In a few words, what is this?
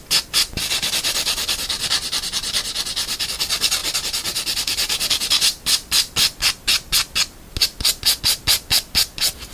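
nail buffer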